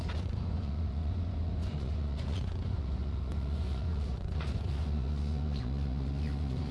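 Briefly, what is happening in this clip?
Alexander Dennis Enviro400 double-decker bus heard from inside the passenger saloon while on the move: a steady low engine and drivetrain rumble with a few short rattles from the fittings.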